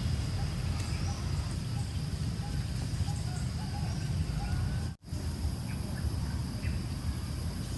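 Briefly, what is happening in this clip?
Outdoor ambience with a steady low rumble and a steady high drone.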